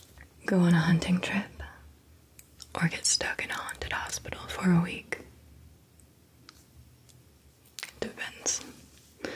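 A woman's soft-spoken, whispery voice close to the microphone, in two short phrases, followed by a few faint small clicks near the end.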